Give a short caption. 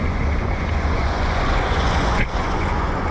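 Steady wind and road rumble from a bicycle riding along a street, picked up by a bike-mounted microphone in a furry windshield, with motor traffic swelling and fading a few times as vehicles pass.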